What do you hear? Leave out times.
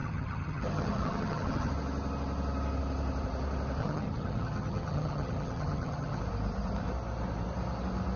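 John Deere 644H wheel loader's diesel engine running loud and revving as it lifts the front of a coach on its forks, the engine note rising and falling.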